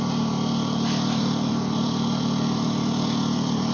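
Steady low machine hum of several even tones with faint hiss above: room background noise while the microphone records the desk.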